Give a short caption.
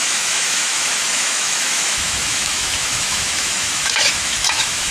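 Steady rush of a mountain stream.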